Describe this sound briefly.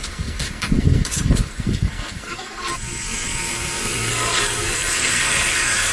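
A metal ladle clicking and scraping in a steel wok.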